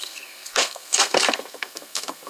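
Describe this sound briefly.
Kitchen knife chopping an onion on a clear plastic cutting board.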